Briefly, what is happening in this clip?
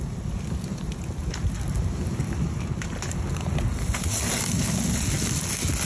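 Red oak chunk-wood fire crackling under a wire-mesh grill with food sizzling on the grate, sharp pops now and then over a low steady rumble.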